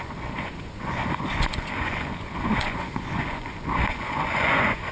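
Small water lapping in shallow water, with wind on the microphone, while a fly rod is cast. A sharp click about four seconds in is the loudest sound, with a fainter one just before the two-second mark.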